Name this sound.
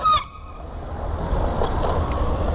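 bicycle ride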